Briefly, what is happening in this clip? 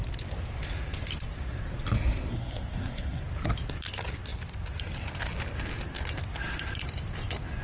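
Metal climbing gear on a trad rack, carabiners and cams, jangling and clinking in irregular sharp clicks as the climber moves, over a low steady rumble.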